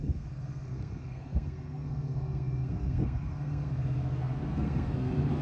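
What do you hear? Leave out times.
EMD F40PH-type diesel locomotive hauling a Metra commuter train, its engine running with a steady low drone that grows louder as the train approaches.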